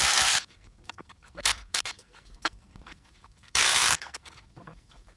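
Several short rasping scrapes, with faint clicks and knocks between them, as a front differential is worked into place on a wheeled low-lift transmission jack.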